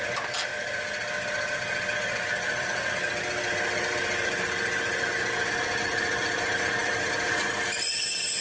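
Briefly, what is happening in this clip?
Drill press spinning a reamer through a bolt hole in a Harley 45ci flathead cylinder head, on a press whose lowest speed is faster than reaming wants.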